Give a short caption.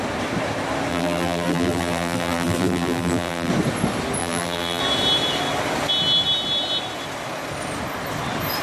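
City street traffic: minibus and car engines running past.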